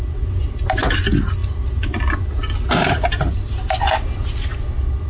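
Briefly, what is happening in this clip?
Light clicks and taps of plastic instrument-cluster parts being handled and set down, over a steady low room hum.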